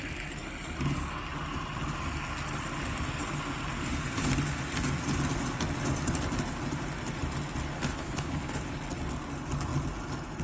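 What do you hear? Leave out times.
Several magnet-tipped ball-bearing fidget spinners whirring and rattling with irregular clicks as the magnets drive their neighbours into spinning.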